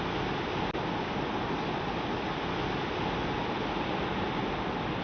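Steady, even wash of breaking ocean surf on a beach break, with no single wave standing out, and a very short dropout about half a second in.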